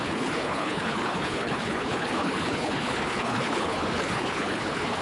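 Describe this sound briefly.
Whitewater rapids rushing, a steady noise of churning river water.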